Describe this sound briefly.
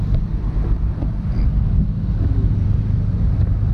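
Wind buffeting an action camera's microphone: a loud, steady low rumble.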